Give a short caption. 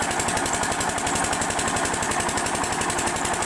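Single-cylinder 8 hp diesel water-pump engine running steadily with a rapid, even chug, while water gushes from the pump's outlet pipe and splashes into the tank below.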